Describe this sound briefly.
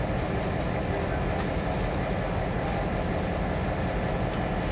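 Amtrak passenger cars rolling slowly past on a curve: a steady rumble of wheels on rail with scattered clicks over the joints.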